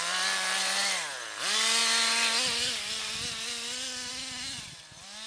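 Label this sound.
nitro RC car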